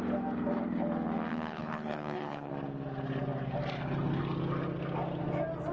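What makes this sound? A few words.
biplane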